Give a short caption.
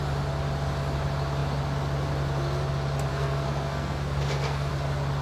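Heavy engine running steadily with an even low drone while a train bogie hangs from crane slings.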